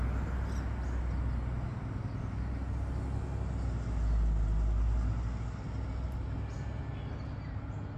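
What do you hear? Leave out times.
Road traffic.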